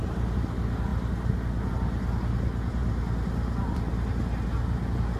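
Heavy diesel machinery running at a steady speed with a low, even drone, as the railcar is hoisted from the ship's hold.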